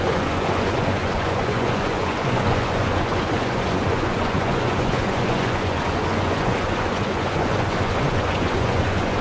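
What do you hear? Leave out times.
Shallow river running steadily over stones.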